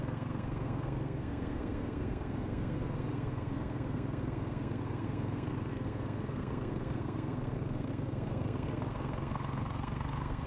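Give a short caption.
Royal Enfield Classic 500's single-cylinder engine running steadily under way, heard from the bike itself.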